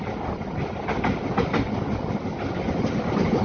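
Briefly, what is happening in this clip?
Tawang Jaya Premium passenger train running along the track: a steady rolling rumble with frequent sharp clacks of the wheels over the rail joints, coming in irregular clusters.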